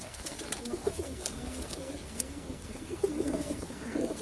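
Domestic pigeons cooing, a run of low, wavering coos that rise and fall one after another.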